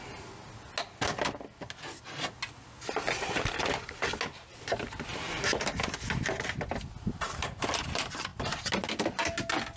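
Ram 1500's plastic fan shroud and its clips being worked loose by hand: irregular plastic clicks, knocks and rattles.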